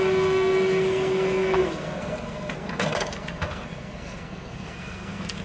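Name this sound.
motor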